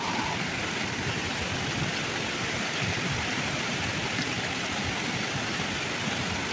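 Fast-flowing rocky stream rushing over stones, a steady hiss of white water. It drops out for a moment just after the start, then carries on a little quieter.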